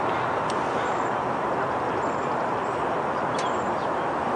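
Steady outdoor background noise with two short sharp knocks about three seconds apart.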